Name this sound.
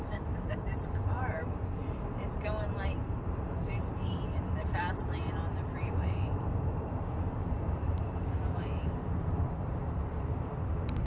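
car interior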